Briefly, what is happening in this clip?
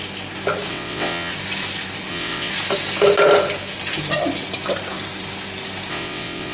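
A spoon scraping and knocking a few times in an empty non-stick pot as oil is spread over its base, over a steady low background hum.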